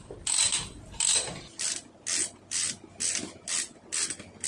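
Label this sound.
ratchet wrench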